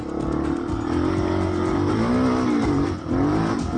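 Honda XR250's single-cylinder four-stroke engine running under load as the dirt bike is ridden, the revs rising and falling repeatedly with a brief drop a little after three seconds in.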